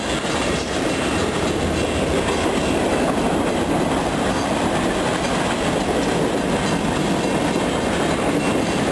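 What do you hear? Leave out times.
Union Pacific freight train's diesel locomotive horn sounding several blasts.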